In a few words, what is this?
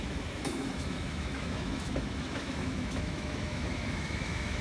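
train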